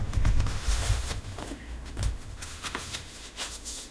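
A sheet of vinyl being worked and cut by hand on a cutting mat: irregular scraping, rubbing and light clicks. Heavy low bumps from pressing on the table in the first second and a half, then quieter handling.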